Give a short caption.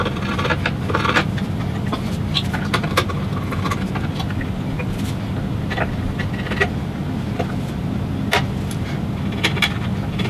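Chisel scraping and picking old glue and debris out of the broken joints of a wooden cabinet door, in short scratchy strokes and light taps.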